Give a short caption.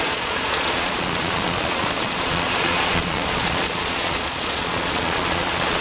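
Heavy rain falling steadily, a dense, even hiss of a downpour.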